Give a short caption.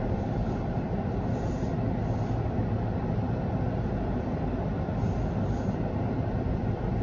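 Steady low rumble inside a car's cabin as it creeps along in heavy traffic: engine and road noise, with a few faint ticks.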